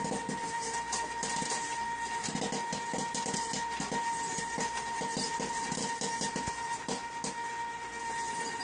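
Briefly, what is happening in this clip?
Kettle-style popcorn machine popping a batch of corn: rapid, irregular pops over a steady high hum from the machine.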